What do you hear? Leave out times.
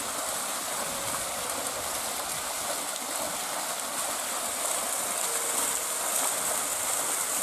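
Water running steadily from fountain jets and down a stepped cascade channel, an even rushing hiss. A faint slow tune of single held notes drifts over it.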